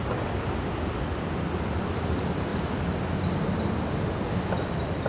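Steady, even rushing noise with no clear events, and a faint thin high tone coming in about halfway through.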